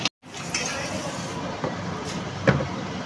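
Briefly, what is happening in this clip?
A spoon stirring and scraping in cooking pans, over a steady hiss.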